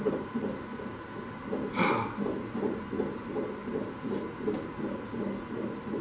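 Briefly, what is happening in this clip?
Fetal heartbeat from the ultrasound machine's Doppler.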